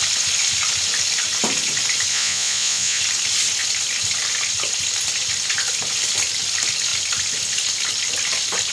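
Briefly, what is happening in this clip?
Tail pieces of dalagang bukid (redbelly yellowtail fusilier) sizzling hard in hot cooking oil in a frying pan as they go in to fry.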